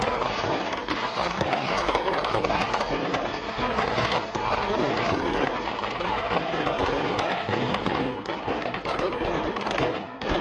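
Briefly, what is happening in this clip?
Fireworks going off in a dense, continuous barrage of bursts and crackling.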